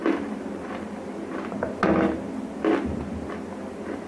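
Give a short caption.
Close-miked crunching of dry grey clay chunks in the mouth.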